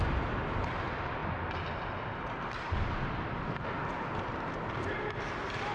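Ice hockey rink sounds during play: a steady hiss with a few sharp clacks of sticks and puck, and low thumps at the start and about two and a half seconds in.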